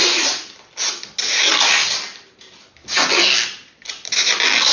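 Packing tape being pulled off the roll and wrapped around a bundle of plastic water bottles, in about five long rasping pulls with short pauses between them.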